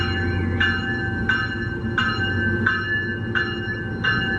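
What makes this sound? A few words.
train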